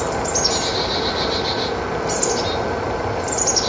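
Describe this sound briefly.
Small songbirds singing.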